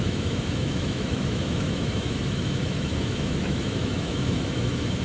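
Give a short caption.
Steady low rumble and hiss of a room's ventilation system running, with no distinct events.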